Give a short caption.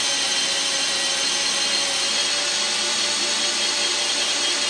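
Handheld electric drill.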